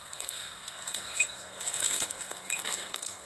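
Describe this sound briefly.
A small bell on a goat's collar clinking and ringing irregularly as the goat moves and feeds, with scattered sharp clicks.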